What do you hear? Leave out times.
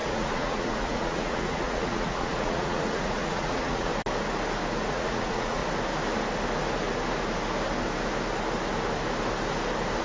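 Churned water rushing steadily in a ship's wake, an even, unbroken hiss.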